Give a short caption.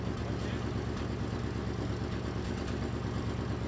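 1940 Cadillac Series 72's flathead V8 running steadily in gear, turning the jacked-up rear wheels to break loose a clutch disc stuck to the flywheel after years parked in first gear.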